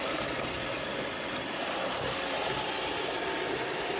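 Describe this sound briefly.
iRobot Roomba 677 robot vacuum running on a hard floor, a steady whirring hiss of its brushes and suction motor, with a few sharp knocks.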